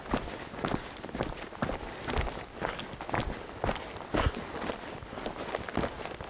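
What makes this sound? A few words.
footsteps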